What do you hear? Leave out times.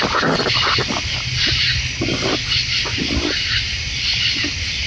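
Raccoons feeding close to the ground.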